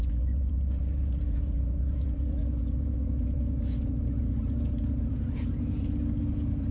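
Steady low engine drone aboard a sportfishing boat, with a few faint clicks and knocks.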